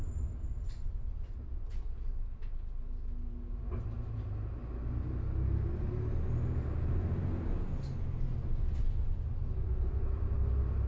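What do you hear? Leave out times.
A 2014 Isuzu Erga city bus's four-cylinder diesel engine and running gear rumbling while under way, heard from inside the passenger cabin.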